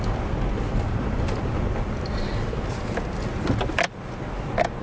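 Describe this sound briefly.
Car driving slowly on a gravel road, heard from inside the cabin: a steady low rumble of engine and tyres.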